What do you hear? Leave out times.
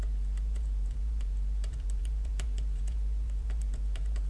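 Fine metal tweezer tips tapping and scraping on the corroded legs of a small surface-mount logic chip, giving irregular light clicks, over a steady low hum.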